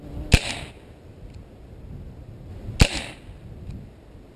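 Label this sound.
air pistol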